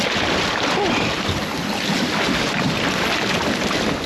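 Wind buffeting the microphone over open sea, with water washing against the side of a small boat and a few brief knocks.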